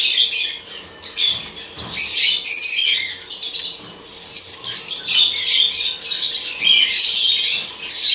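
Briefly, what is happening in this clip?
Caged lovebirds chattering: many rapid, high-pitched chirps and squawks in overlapping bursts, with a few short lulls.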